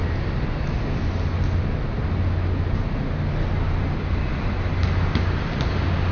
Jinshan South Road, Taipei City - Under the viaduct